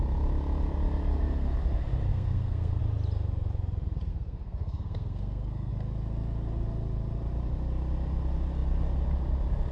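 A Honda Beat scooter's small single-cylinder four-stroke engine running as it rides along. It eases off briefly about halfway through, then picks up again.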